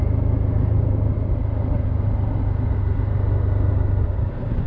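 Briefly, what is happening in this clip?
Bajaj Dominar 400's single-cylinder engine running under way, with wind and road noise. Its note shifts a few times as the revs change.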